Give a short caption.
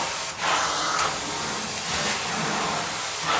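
Carpet steam-cleaning (hot water extraction) wand hissing with suction as it is worked back and forth across carpet.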